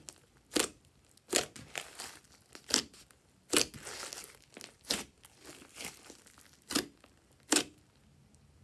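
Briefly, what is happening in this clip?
Thick green slime being squeezed and kneaded by hand, giving irregular clusters of sharp wet pops and crackles as air pockets in it burst.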